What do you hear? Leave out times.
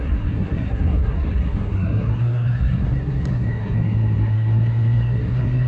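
Metro-North electric multiple-unit commuter train pulling away and picking up speed.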